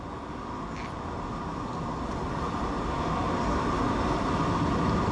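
Road traffic noise growing steadily louder as a vehicle approaches.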